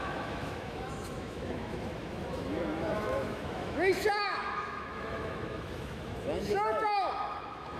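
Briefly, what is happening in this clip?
Shouting voices over the hubbub of a large gym hall.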